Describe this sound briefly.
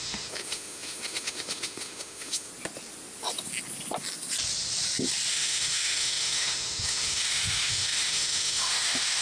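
Plastic bag rustling and crinkling under rubber-gloved hands as it is folded and wrapped shut around rusty steel parts set to soak in acid.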